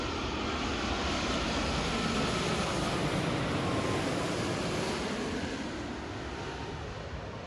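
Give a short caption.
Boeing 787-9 Dreamliner's Rolls-Royce Trent 1000 turbofans on landing approach passing low overhead.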